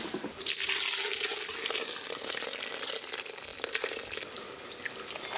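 Liquid pouring and splashing into a glass blender jug as it fills, with a few light knocks near the end.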